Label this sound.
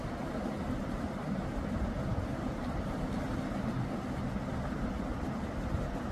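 stream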